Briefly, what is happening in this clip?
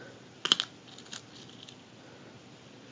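Scattered sharp clicks and clinks of small art glass mosaic pieces being picked up and set down on the glass backing, about seven in all.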